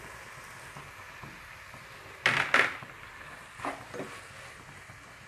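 Spatula scraping against a non-stick kadai while boiled rice is stirred into it. Two strong strokes come about two seconds in, then two lighter ones about a second later.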